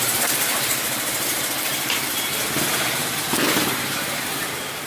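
A small engine idling steadily, with three sharp knocks over it, the loudest about three and a half seconds in.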